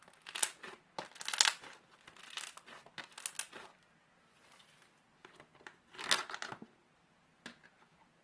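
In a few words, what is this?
slime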